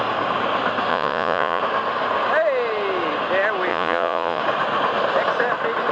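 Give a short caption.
Freight train's intermodal cars rolling past at speed close by, a loud, steady noise of wheels on rail.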